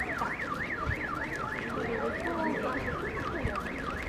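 Car alarm sounding a fast warbling siren, its pitch sweeping up and down about four times a second.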